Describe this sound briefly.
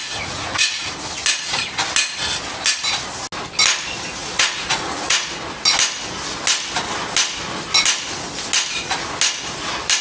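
Hammer blows on a red-hot steel knife blade, cut from a tractor disc-plough disc, laid on a steel post anvil.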